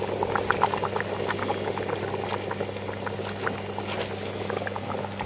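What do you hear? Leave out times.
Thick paprika tripe stew simmering in an enamelled cauldron over a gas ring, bubbling with many small pops over a steady low hum.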